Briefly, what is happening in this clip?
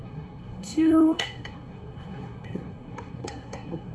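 A tablespoon scooping flour from a canister, with light clinks and taps of the spoon against the canister and bowl.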